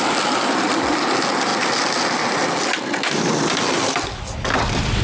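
Skateboard wheels rolling on rough asphalt, then a sharp snap of the board about two and a half seconds in as the skater pops a trick.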